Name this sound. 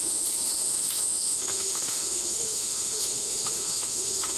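insects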